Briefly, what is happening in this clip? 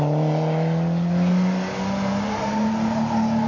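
Rally cars driving hard through a tarmac stage one after another. Their engines rev up and drop back through gear changes, rising and falling in pitch as each car passes.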